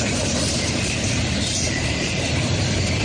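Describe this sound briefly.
Double-stack intermodal well cars rolling past close by.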